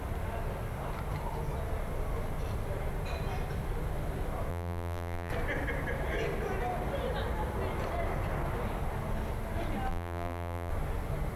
Ascolto il tuo cuore, città, I listen to your heart, city. Several chapters **SCROLL DOWN FOR ALL RECORDINGS** - Round one pm with the sun but not much dog in the time of COVID19 Soundscape
"Round one pm with the sun but not much dog in the time of COVID19" Soundscape
Chapter XXXIX of Ascolto il tuo cuore, città. I listen to your heart, city
Friday April 10th 2020. Fixed position on an internal terrace at San Salvario district Turin, Thirty one days after emergency disposition due to the epidemic of COVID19.
Start at 1:15 p.m. end at 2:15 p.m. duration of recording 1h 00’00”.